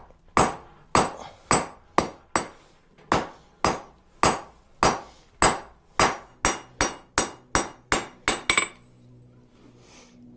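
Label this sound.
hammer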